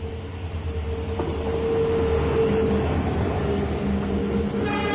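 Diesel locomotive hauling a passenger train, approaching and passing close by: a steady engine rumble with a held tone, growing louder as it nears. Near the end a sustained sound of many pitched tones joins it.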